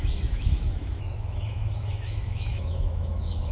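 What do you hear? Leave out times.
Outdoor ambience.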